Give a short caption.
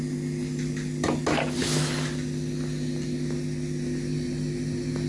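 Steady low electrical hum from a powered-up PA sound system through its speakers.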